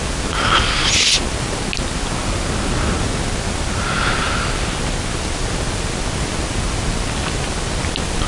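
Steady microphone hiss with soft breathing at a desk, broken by a few short, sharp clicks: two close together about a second and a half to one and a half seconds in, and one more about seven and a half seconds in.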